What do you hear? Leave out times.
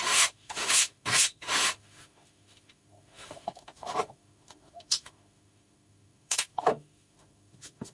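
Painting tools rubbing and scraping across a stretched canvas in quick, repeated strokes.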